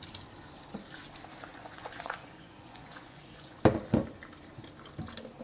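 Kitchen tap turned on about a third of half a second in, its water running steadily into a bowl of salted fish bones in a stainless steel sink to rinse the salt out. Two sharp knocks come about three and a half seconds in.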